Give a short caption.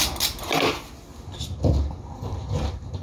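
Knife blade carving and scraping at a piece of gyprock plasterboard, a run of short scratchy strokes and clicks as it is trimmed to fit a hole.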